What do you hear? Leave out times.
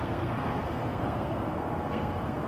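Calm harbour ambience dominated by a steady low rumble of distant road traffic.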